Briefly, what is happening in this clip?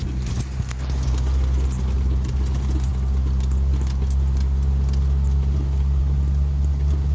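A Jeep Wrangler YJ's 2.5-litre four-cylinder engine running steadily under way, heard from inside the cabin as a low drone. Over the rough sandy track, frequent rattles and knocks come from the body and loose fittings.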